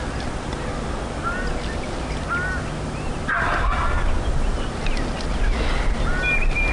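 Wild turkey giving a few short, arched yelps spaced a second or so apart, with a brief rustle of brush about three and a half seconds in.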